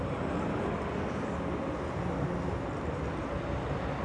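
Steady background din of a large exhibition hall, with faint distant voices in the wash.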